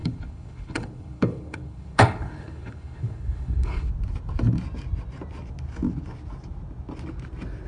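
A rubber hood seal being pushed and worked by hand into a Volkswagen Beetle's metal body track, with rubbing and scraping and a few sharp clicks. The loudest click comes about two seconds in.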